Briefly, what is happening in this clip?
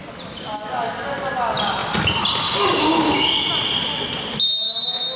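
Handball game play on an indoor wooden court: the ball bouncing and thudding on the floor, with frequent short high-pitched squeaks of shoes and players' voices calling out.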